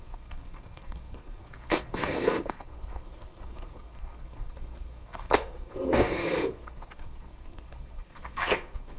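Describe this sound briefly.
A person eating spicy black noodles with chopsticks: wet chewing and small mouth clicks.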